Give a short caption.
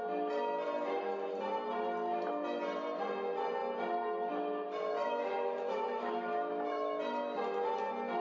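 Change ringing on a ring of six church bells with a 13 cwt tenor: the bells strike one after another in a steady rotating sequence, their tones overlapping without a break.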